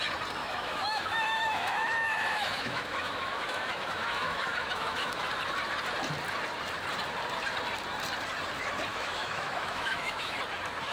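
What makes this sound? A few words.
chickens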